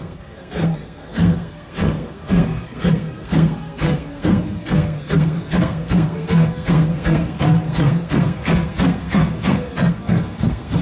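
C12-class steam tank locomotive No. 66 pulling away from a standstill, its exhaust chuffing in an even beat that quickens steadily as it gathers speed, with a hiss of steam beneath.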